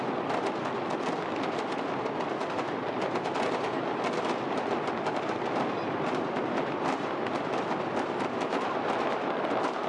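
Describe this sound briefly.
Fireworks going off in a dense, continuous barrage: rapid, overlapping cracks and pops with no pause.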